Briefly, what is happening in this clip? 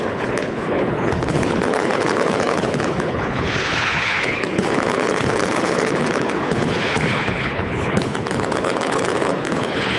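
Aerial fireworks display by Pirotecnia Europla: a dense, unbroken barrage of shell bursts, bangs and crackling with no pauses.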